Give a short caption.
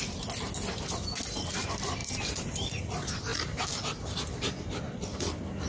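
Two goldendoodles, a puppy and an adult, play-wrestling: dog panting and small whimpers with scattered light clicks and scuffs, over a steady low hum.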